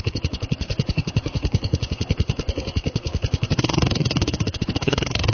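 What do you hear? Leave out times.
Yamaha LC135's single-cylinder four-stroke engine through an aftermarket CJ Ipoh 28 mm cutting-standard exhaust with a baffle stopper fitted in the outlet, idling and blipped in three runs of quick throttle revs, each rev rising and falling, with steady idling between. It is a sound test of whether the stopper tames the exhaust's loud, free-flowing note.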